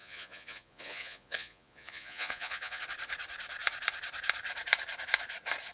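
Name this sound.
toothbrush scrubbing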